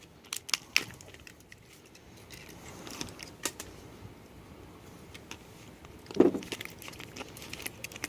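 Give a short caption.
Plastic housing of a CRT television's deflection yoke cracking and snapping as it is pried and broken apart by hand and with a hand tool, with small metal clicks from the tool and clips. The snaps come irregularly, a dozen or so.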